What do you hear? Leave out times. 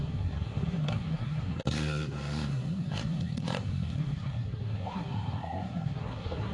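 Sport quad's engine revving hard over and over, its pitch rising and falling, as the quad sits stuck in deep mud with its rear wheels spinning.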